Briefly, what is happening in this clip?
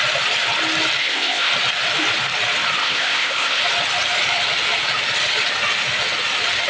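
A small metal spoon clinks against steel spice tins.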